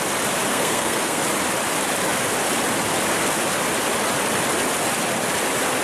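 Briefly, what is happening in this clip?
Ocoee River whitewater rapid rushing, a loud, steady wash of churning water.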